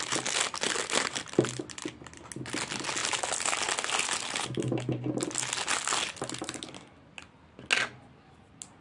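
Clear plastic wrapping crinkling and rustling as a small plastic figure is unwrapped by hand. It is followed near the end by a few light, separate clicks.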